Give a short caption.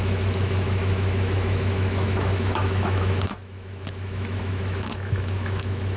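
Steady hum and hiss of a running electric desk fan.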